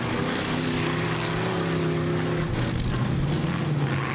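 Several full-size V8 demolition derby cars running and revving together, their engine pitch rising and falling.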